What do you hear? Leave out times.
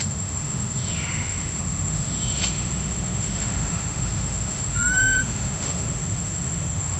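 Outdoor ambience: a steady high-pitched insect drone over a low rumble.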